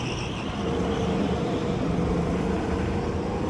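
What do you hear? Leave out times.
Racing go-kart running at speed, its motor note rising and falling slowly.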